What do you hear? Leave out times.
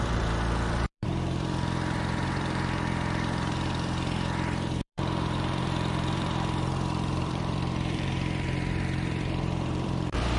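An 18 hp Briggs & Stratton twin-cylinder lawnmower engine drives a jon boat through a 40 hp Mercury outboard lower unit, running steadily under way, with its exhaust led down into the water.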